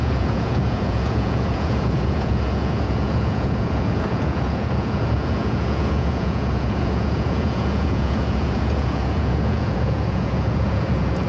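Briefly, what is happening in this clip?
Steady running noise of a Mercedes-Benz Axor 1933 truck cruising, heard inside the cab: a low diesel engine drone mixed with tyre and wind noise.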